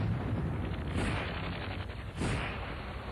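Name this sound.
gunfire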